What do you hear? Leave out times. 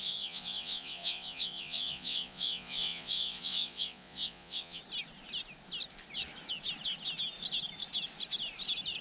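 Songbird nestlings begging at the nest, a rapid stream of high-pitched calls while a parent feeds them.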